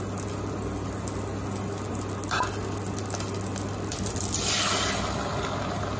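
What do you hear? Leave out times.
Butter sizzling faintly in a nonstick pan on an induction cooktop.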